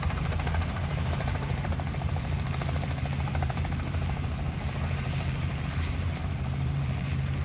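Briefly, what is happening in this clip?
Robinson R44 helicopter running on the ground: a steady low drone with no let-up.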